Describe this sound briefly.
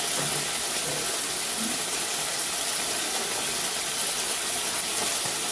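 Spices and ginger paste frying in oil in a wok on a gas burner: a steady, even sizzle.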